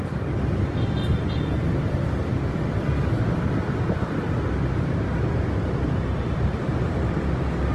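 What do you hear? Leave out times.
Steady rumble of dense motorbike and car traffic heard from a moving motorbike, with wind on the microphone.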